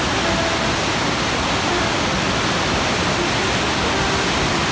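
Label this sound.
water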